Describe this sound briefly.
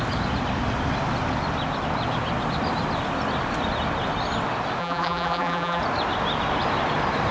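Street traffic at a town intersection.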